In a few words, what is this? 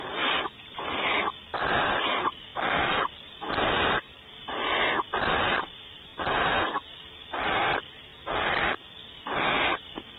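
barn owl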